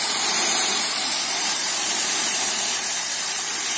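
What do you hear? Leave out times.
Pressure-washer jet blasting a concrete floor: a loud, steady hiss of high-pressure water spraying onto the surface without a break.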